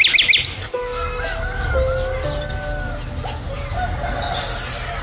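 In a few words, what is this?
bird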